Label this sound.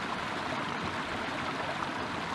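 stream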